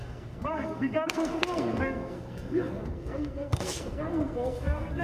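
Boxing cornermen shouting instructions from ringside, imploring their fighter to come forward. There are a couple of sharp thuds among the shouts.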